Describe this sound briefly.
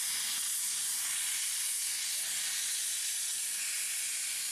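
Great Western steam locomotive hissing steadily as steam blows from its open cylinder drain cocks while it moves slowly.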